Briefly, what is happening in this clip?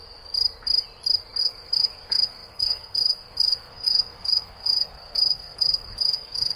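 A cricket chirping steadily.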